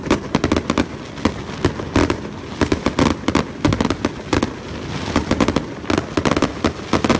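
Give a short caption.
Aerial firework shells bursting in a rapid volley.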